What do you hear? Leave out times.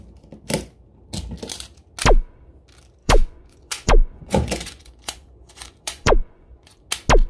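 Clear plastic magnetic building tiles clacking as they are lifted, knocked together and set down on stacks.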